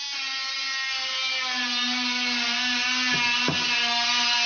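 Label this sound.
power tool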